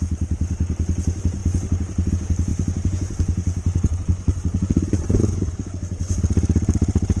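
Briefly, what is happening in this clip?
Small single-cylinder four-stroke Kawasaki KLX dirt bike engine running at low revs on a trail.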